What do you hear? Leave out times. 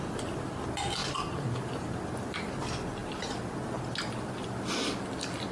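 Close-up chewing of a mouthful of curry noodles and prawn.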